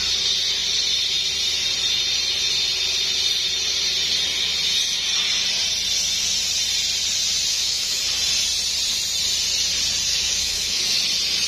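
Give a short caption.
Gas brazing torch burning with a steady hiss, a thin high tone running through it.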